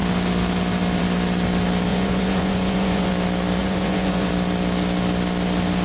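Steady electrical mains hum with a hiss and a thin high whine over it, unchanging throughout.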